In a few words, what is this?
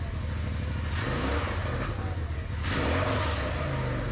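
UTV engine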